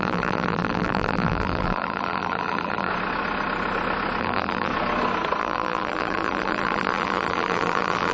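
Mercedes Vario 818 truck's four-cylinder diesel engine running at low revs as the camper crawls slowly over loose gravel. A deep low rumble in the engine note drops away a little over one and a half seconds in.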